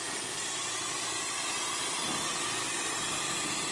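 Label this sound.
heavy vehicle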